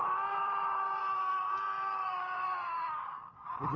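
A person screaming: one long, steady, high-pitched scream of about three seconds that starts abruptly and fades near the end, followed by a shorter cry at the very end.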